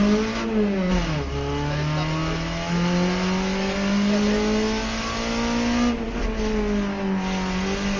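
Rally car's engine under hard acceleration from the start. The note climbs, falls sharply about a second in at an upshift, then rises slowly as the car gathers speed. It dips again about five and a half seconds in and climbs once more.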